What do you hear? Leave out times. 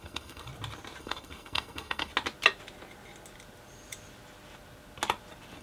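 Screwdriver driving screws into a switch-mode power supply's circuit board and sheet-metal case, making irregular small clicks and taps, with a few sharper clicks among them.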